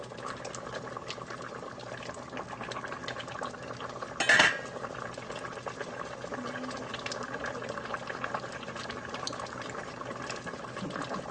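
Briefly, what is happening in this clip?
Pot of bamboo shoots in coconut milk simmering with a steady bubbling.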